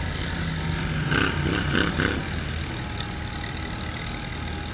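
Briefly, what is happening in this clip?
Can-Am Outlander ATV engine running while riding.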